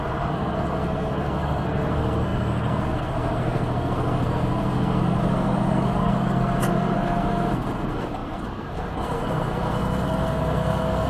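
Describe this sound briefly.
A semi truck's diesel engine drones steadily inside the cab over tyre and road noise on a snowy highway.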